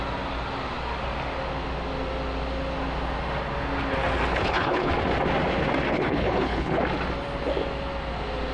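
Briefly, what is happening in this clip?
Liebherr 914 wheeled excavator's diesel engine running steadily under hydraulic work.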